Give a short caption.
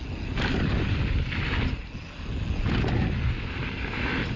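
Mountain bike ride heard from a rider-worn camera: wind buffeting the microphone over tyre rumble on dirt and gravel, with the bike rattling and several sharp knocks along the way.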